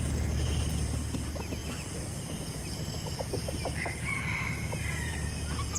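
Free-ranging domestic chickens, a rooster and a hen, clucking faintly, with a short call about three and a half seconds in.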